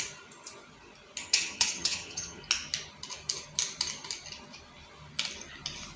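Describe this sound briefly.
Irregular light clicks and taps of metal parts as a fondant extruder is handled and assembled, some single and some in quick runs of several.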